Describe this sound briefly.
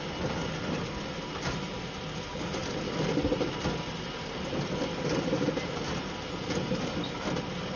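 Hay bale elevator running: a steady, continuous clatter of its chain conveyor, full of small rapid ratcheting clicks.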